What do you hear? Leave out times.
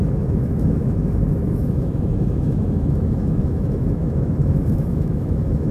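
Steady low rumble of jet engines and rushing air heard inside an airliner cabin during the climb.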